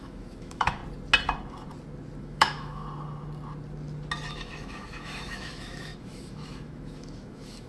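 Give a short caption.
Ceramic serving dish and tableware handled on a wooden tabletop.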